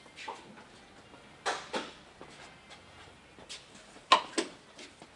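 Two pairs of sharp knocks, the two in each pair about a third of a second apart, with a few fainter ticks between them.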